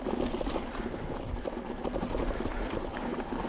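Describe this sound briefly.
Full-suspension mountain bike rolling fast down a dry dirt singletrack: a steady crunch of the tyres over dirt and small stones.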